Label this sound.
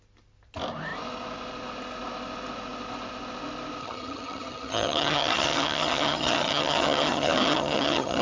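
milling machine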